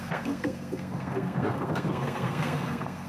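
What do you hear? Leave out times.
A motor running steadily at an even low hum, like an engine idling.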